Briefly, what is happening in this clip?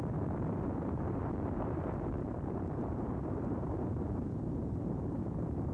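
Steady deep rumbling noise that holds an even level, with no separate knocks or tones.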